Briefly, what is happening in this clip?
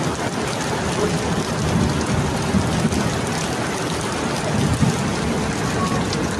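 Heavy tropical downpour: a steady, dense hiss of rain pouring down.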